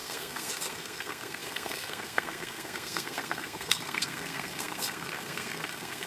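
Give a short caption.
Fish stew simmering in a large iron wok.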